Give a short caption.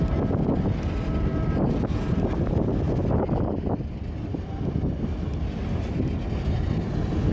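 Empty covered hopper freight wagons rolling past close by: a steady rumble of steel wheels on rail with repeated clacks over the rail joints and a faint squeal now and then.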